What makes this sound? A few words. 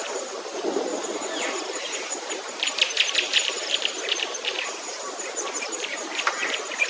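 birds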